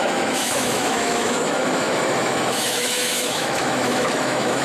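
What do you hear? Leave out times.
John Deere forestry harvester running steadily while its harvester head feeds logs through and saws them to length. About eight short, bright bursts rise over the engine as the head's saw cuts through the wood.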